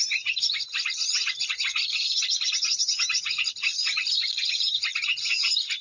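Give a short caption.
Dense chorus of small songbirds chirping and twittering without a pause.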